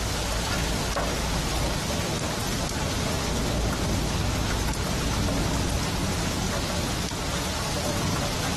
Manlleu, Barcelona, España - Pedregada
Pedregada/Manlleu/Cataluña
Manlleu, Barcelona, Spain, 18 April 2012, ~02:00